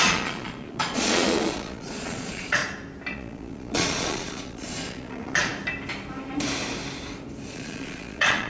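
Steel weight-stack plates of a bench-press machine clanking as the stack is pushed up and let back down, about six sharp clanks at irregular spacing, two close together near the end, with noisy rushes between them.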